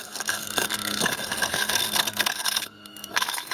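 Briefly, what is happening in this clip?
Radio-controlled Hitachi 870 model excavator working: a steady motor whine that glides up and down in pitch as it moves.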